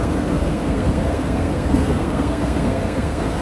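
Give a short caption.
Ascending subway-station escalator running, a steady low mechanical hum that holds constant throughout.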